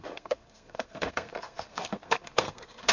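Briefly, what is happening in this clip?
Plastic makeup compacts clicking and clacking against one another and against the clear acrylic drawer as they are packed back into rows.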